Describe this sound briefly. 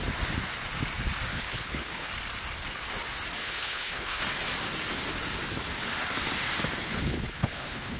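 Snowboards sliding over packed snow.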